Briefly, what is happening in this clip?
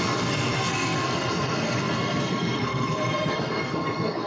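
Jet aircraft engine running on an airport apron: a steady rushing noise with a faint steady high whine.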